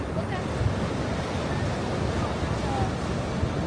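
Ocean surf breaking and washing over a rocky shore in a steady low rush, with wind buffeting the microphone and faint distant voices.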